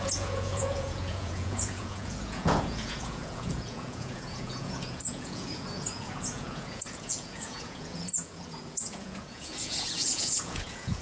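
Small birds giving short, high chirps every second or two, coming more often and louder in the second half.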